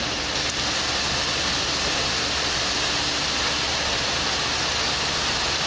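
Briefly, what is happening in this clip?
Heavy rain pouring steadily in a thunderstorm: an even, unbroken hiss with no single thunderclap standing out. A low hum from a nearby air conditioner unit runs underneath.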